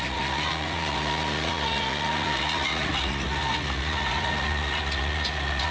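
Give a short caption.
Scania R520 truck's V8 diesel engine running steadily.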